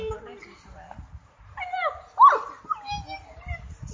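High-pitched wordless vocal sounds, sliding in pitch, with a sharp rising squeal about two and a half seconds in.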